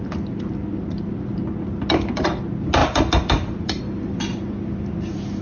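Metal spoon stirring thick mutton curry in a metal kadai, knocking and scraping against the pan in a quick cluster of clicks about two to four seconds in, over a low steady hum.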